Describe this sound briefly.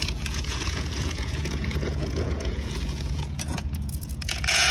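Dry dog food poured into a plastic bowl.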